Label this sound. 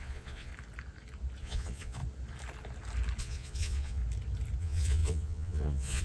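slime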